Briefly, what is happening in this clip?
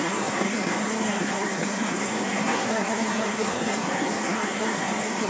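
2006 Adast Dominant 847 four-unit sheetfed offset printing press running steadily: a dense, even machine din with several steady hums.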